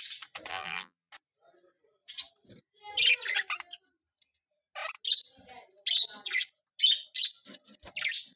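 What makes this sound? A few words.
budgerigar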